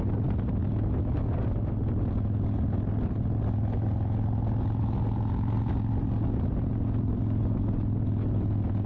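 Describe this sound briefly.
Harley-Davidson V-twin motorcycle engine running at a steady road speed, heard from the bike with wind and road noise.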